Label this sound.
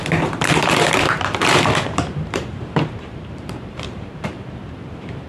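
packaging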